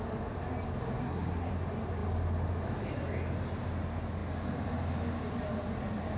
Notre Dame, Paris, France - Tourists boat
A tourists boat is passing by on the Seine river near the Notre-Dame cathedral.